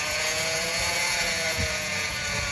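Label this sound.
electric tiller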